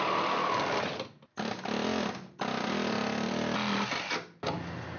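Cordless reciprocating saw cutting through rusted sheet metal and old sealer in a truck's cowl. It runs loudly in bursts with a few brief stops, and is softer near the end.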